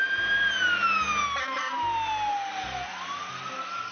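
Siren of a Newark Fire Department ladder truck wailing: one slow glide that rises a little, falls steadily for about two seconds, then climbs again near the end. A short rattling burst cuts in about one and a half seconds in.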